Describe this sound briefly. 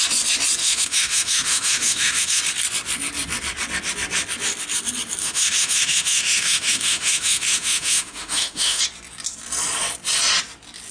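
Hand sanding the steel of a straight razor blade: a rasping hiss in quick, even back-and-forth strokes.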